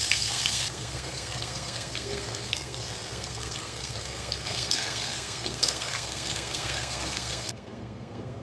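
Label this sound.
frying fish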